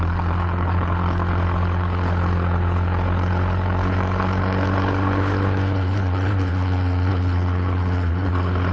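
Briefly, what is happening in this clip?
Vintage lightweight superbike's racing engine heard from on board at speed on track.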